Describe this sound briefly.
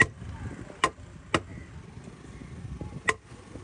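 Heavy knife chopping through fish on a cutting block: five sharp strikes at uneven intervals, with voices murmuring behind.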